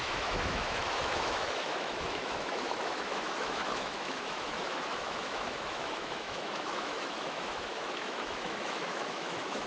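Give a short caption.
Shallow river riffle rushing steadily.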